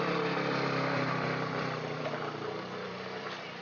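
Motor scooter engine pulling away and riding off, its sound fading steadily as it moves into the distance.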